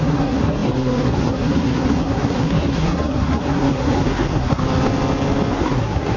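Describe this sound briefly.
BMW F800GS parallel-twin engine running at steady high revs at highway speed, its note shifting slightly a few times, with heavy wind noise rushing over the microphone.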